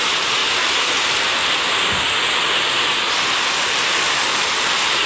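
Heavy rain drumming on a corrugated metal roof and running off its edge in streams, a steady even hiss.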